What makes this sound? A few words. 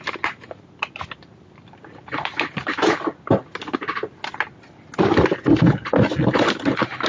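plastic bag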